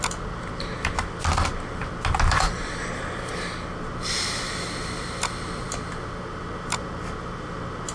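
Computer keyboard and mouse clicks at a desk: scattered single clicks, with two louder quick flurries of taps about one and a half and two and a half seconds in, then a short soft hiss and a few sparse clicks.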